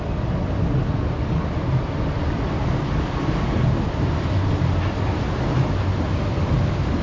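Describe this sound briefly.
Steady low rumble and rushing noise of an Intamin river-rapids raft moving along its water channel.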